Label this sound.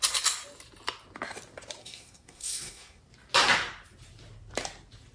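glitter pouring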